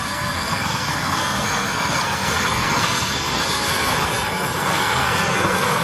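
Handheld gas torch on a yellow fuel cylinder lighting with a sharp pop, then burning with a steady loud hiss as its flame is held on a rubber trailing arm bushing to set it alight.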